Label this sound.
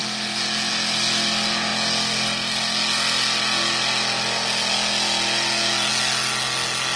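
truck engine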